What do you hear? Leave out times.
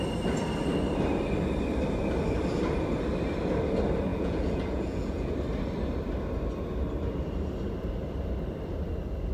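New York City subway train pulling out of the station and running off down the tunnel.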